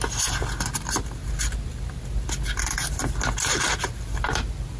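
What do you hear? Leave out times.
Sheet of origami paper being handled and folded by hand: soft rustling broken by scattered sharp crinkles and ticks as the corners are folded in and creased.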